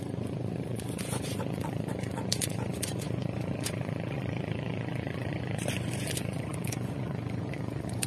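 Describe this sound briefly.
A steady engine hum runs unchanged throughout, with scattered small clicks and scrapes of fishing tackle being handled.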